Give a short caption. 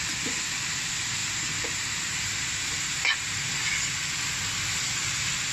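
Shredded cabbage, carrot and capsicum sizzling steadily as they stir-fry in a pan, with a spatula stirring through them and knocking sharply against the pan a few times.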